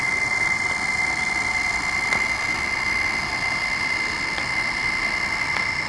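Trix HO-scale DB class 280 model diesel locomotive under DCC, running past with its passenger cars: a steady high-pitched motor whine with a few faint clicks from the wheels on the track.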